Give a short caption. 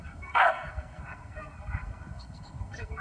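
A corgi puppy barking.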